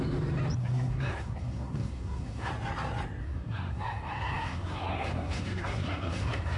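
Short pitched animal calls in the background, a few of them about a second apart, over the faint stirring of thick gravy in a pan with a wooden spoon.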